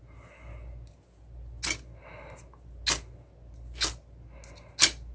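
Ferrocerium rod struck with a ceramic striker four times, about once a second, each a short, sharp scrape throwing sparks. The last strike is the loudest, and there is faint handling rustle between strikes.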